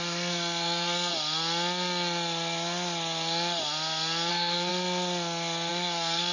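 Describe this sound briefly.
Chainsaw running at high revs while cutting through timber for lumber.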